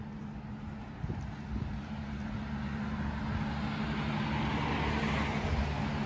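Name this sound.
car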